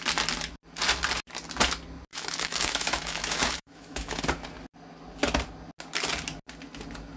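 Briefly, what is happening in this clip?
Cardboard snack boxes and packaging being handled and set down in a woven seagrass basket: a string of sharp knocks, taps and rustles, broken up by many sudden cuts.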